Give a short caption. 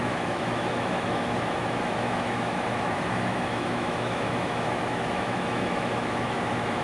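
Industrial compressor running steadily: an even hum over a layer of hiss.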